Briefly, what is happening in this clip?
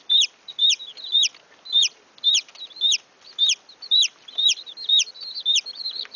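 A brood of baby chicks peeping.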